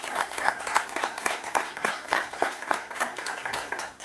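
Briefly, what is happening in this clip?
Small audience applauding, many hands clapping steadily.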